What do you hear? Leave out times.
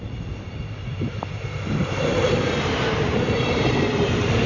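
Alstom Coradia LINT diesel multiple unit passing close at speed.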